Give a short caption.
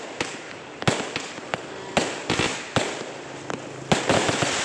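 Aerial fireworks going off. First a dense rush with high falling whistles.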